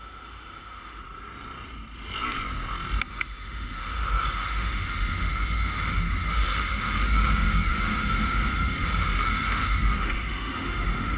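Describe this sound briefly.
Motorcycle engine pulling away and running at speed, with heavy wind rush on the microphone.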